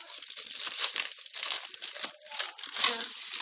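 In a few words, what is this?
plastic bag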